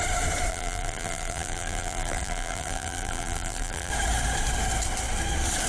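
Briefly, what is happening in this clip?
Electric skateboard motors on an Exway Atlas 4WD whining at a steady, slightly wavering pitch under load while climbing a steep hill, over a constant low rumble and hiss.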